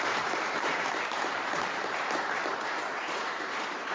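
Members of Parliament applauding in the debating chamber: many hands clapping densely and steadily, easing off slightly near the end.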